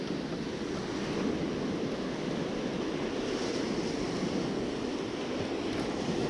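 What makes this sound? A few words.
ocean surf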